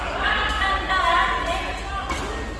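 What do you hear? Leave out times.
Voices talking and calling in a large, echoing sports hall, with a few sharp knocks.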